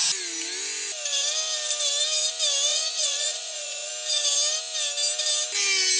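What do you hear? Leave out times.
Dremel rotary tool with a small drum sanding bit running while sanding the edge of a small wooden piece. Its whine wavers up and down in pitch as the wood is pressed against the drum.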